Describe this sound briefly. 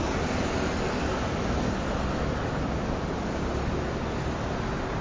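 Steady city road traffic: cars passing on a wet street, their tyres hissing, the noise swelling and easing as vehicles go by.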